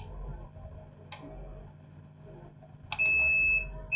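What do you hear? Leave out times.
A multimeter's continuity/diode beeper gives three short beeps.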